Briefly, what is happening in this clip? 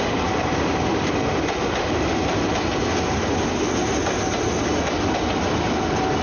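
JR 205-series electric commuter train running past, its wheels clattering over the rail joints in a steady rumble.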